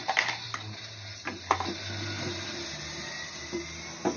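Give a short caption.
Small plastic toy trash bins clicking and clattering as they are gripped with metal kitchen tongs and tipped into a plastic toy bin: scattered sharp clicks over a steady hiss.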